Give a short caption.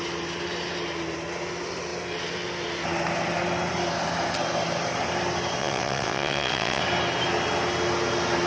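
The diesel engine of heavy earthmoving machinery running steadily under work.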